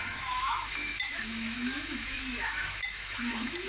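Pork sizzling on the hot domed grill of a Thai mookata (hot pot BBQ) pan, a steady sizzle with two sharp clicks, about a second in and again about two seconds later.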